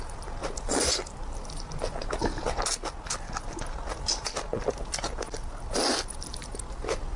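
A person slurping and chewing noodles close to the microphone, with two loud slurps, one about a second in and one about six seconds in, and soft wet chewing clicks between them.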